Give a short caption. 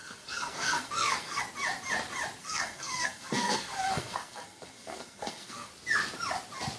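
Three-week-old puppies squeaking and whimpering.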